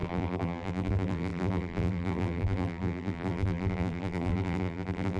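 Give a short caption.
Aerial fireworks display going off in a steady barrage: many shells launching and bursting in quick succession, one bang running into the next without a break.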